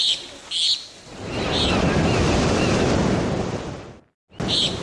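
Ocean wave surging in and washing back out, swelling over about a second and then fading away, with a few short high blips before and after it.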